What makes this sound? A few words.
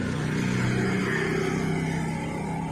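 vehicle engine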